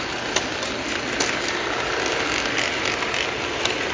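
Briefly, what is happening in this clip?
HO scale model trains rolling on metal track: the wheels click irregularly over rail joints over a steady rolling hiss.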